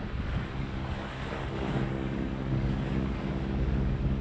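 Sailboat's engine running steadily as the boat motors along, with a low even hum under the rush of wind on the microphone and water along the hull.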